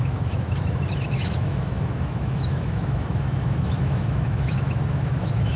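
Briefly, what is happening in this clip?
Steady low rumble of forest ambience with a few faint, short bird chirps.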